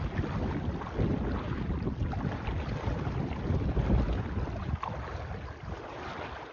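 Legs wading through a knee-deep river, the water splashing and sloshing unevenly with each step, mixed with wind rumbling on the microphone.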